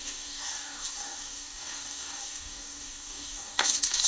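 Hot oil sizzling softly in a kadhai as a puri deep-fries, with a louder burst of crackling about three and a half seconds in as the puri is lifted out of the oil on a spatula.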